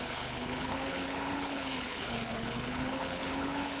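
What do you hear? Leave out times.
Petrol stump grinder with a 25 hp Kohler engine running at full throttle as its 12-tooth cutting disc grinds a tree stump.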